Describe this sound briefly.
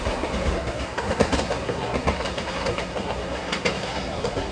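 Series 87 Twilight Express Mizukaze diesel-electric hybrid train running past, its wheels clicking over the rail joints.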